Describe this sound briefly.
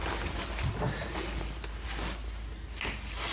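Scattered handling noises of tools and parts.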